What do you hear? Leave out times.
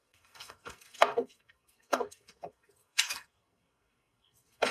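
Metal clinks and knocks as a rusty Goodell-Pratt hand drill is handled and turned over, its gear wheel and frame parts shifting. They come as a dozen or so irregular short sounds, with a couple of longer clattering moments.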